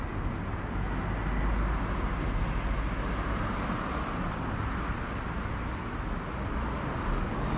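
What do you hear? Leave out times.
Street traffic noise.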